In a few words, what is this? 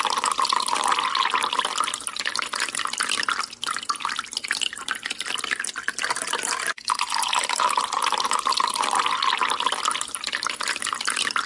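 water tap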